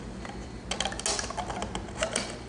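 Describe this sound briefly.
Light clicks and taps of small plywood pieces being handled as an elastic band is stretched around them.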